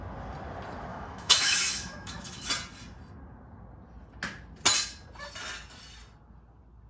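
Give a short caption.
Perforated steel angle iron being handled and cut with a long-handled cutter on concrete: irregular sharp metallic clanks and clinks, each with a short ring, the loudest ones in the first two-thirds.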